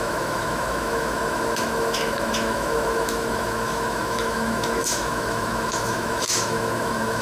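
Onions being peeled by hand with a small knife: a scattering of soft clicks and crackles of knife and dry onion skin, with one sharper click about six seconds in, over a steady hum.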